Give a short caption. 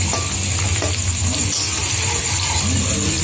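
Potato chunks sizzling in hot oil in a metal kadai.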